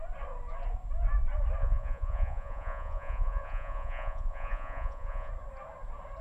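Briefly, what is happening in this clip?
A pack of beagles baying while running a rabbit.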